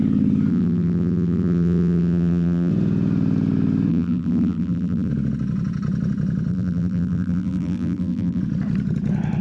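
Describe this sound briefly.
Can-Am Renegade XMR 1000's Rotax V-twin engine running through RJWC dual aftermarket exhaust pipes as the ATV rides through standing water, the engine note rising and falling with the throttle.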